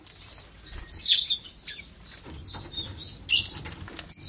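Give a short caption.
Lovebirds chirping.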